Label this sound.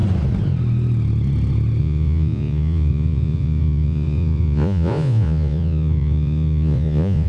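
motorcycle engine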